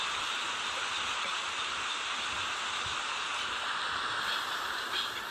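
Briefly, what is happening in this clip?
Steady rush of a small waterfall and stream, an even hiss of flowing water.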